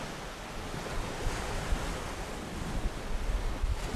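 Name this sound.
sea waves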